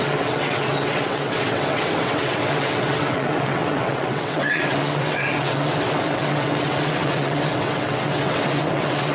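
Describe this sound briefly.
Steel wool wet with alcohol scrubbing steadily over the old finish of a mahogany desk, washing off the dirt, with a steady low hum underneath and a few light clicks.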